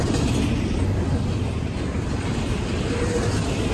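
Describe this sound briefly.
Train rolling past at close range, a loud, steady rumble of wheels on rail that goes on without a break.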